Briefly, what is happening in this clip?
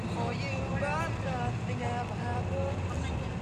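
Steady low rumble of engine and road noise inside a moving car cabin at highway speed, with voices over it.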